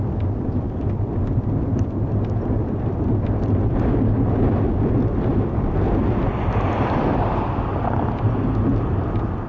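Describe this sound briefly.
Wind rushing over a dashcam microphone wrapped in a plastic bag during a slow, rainy ride.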